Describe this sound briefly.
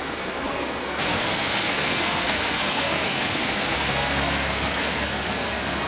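Partly frozen waterfall: water falling over a rock cliff and plunging through an ice cone into a pool, a steady rushing hiss.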